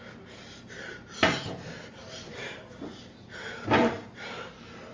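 Two sharp clattering knocks of hard household objects, about one and a half seconds in and again about four seconds in, with fainter knocking and rubbing between.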